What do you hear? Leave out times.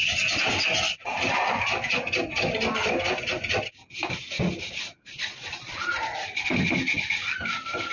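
A flat scraper rubbing and scraping old paint, softened by paint remover, off the steel frame of a Honda EX5 motorcycle in quick repeated strokes. There are a few abrupt gaps.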